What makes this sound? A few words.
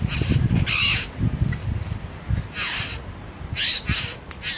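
bowerbird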